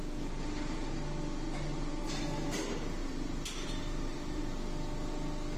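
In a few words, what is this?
die-casting machine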